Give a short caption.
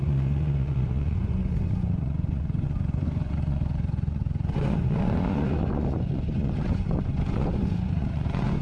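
Yamaha Majesty S scooter's 155 cc single-cylinder engine running under way, heard over road and wind noise.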